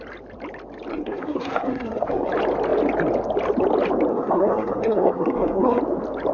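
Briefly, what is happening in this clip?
Shallow river water splashing and gurgling, from chum salmon thrashing as they spawn.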